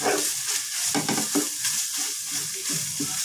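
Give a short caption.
Meat and scrambled egg sizzling in a nonstick frying pan while a spatula scrapes and stirs it in quick, irregular strokes.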